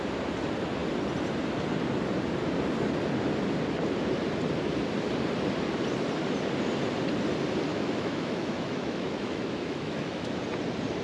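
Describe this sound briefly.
Surf washing onto a beach.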